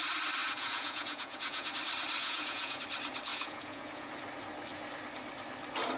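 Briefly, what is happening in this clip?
Metal lathe running with a steady hum while a lathe tool turns the outside rim of a cast aluminium model-engine wheel.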